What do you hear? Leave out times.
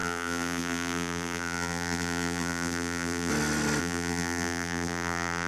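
Small model airplane engine running on the ground with its propeller spinning.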